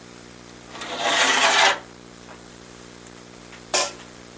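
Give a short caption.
Gear being handled on a plywood workbench.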